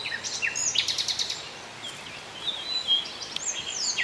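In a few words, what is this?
songbird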